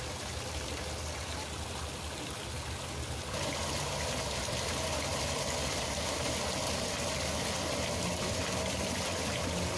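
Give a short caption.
Water from an artificial rock waterfall splashing and trickling into its pool, a steady rushing noise with a low hum underneath.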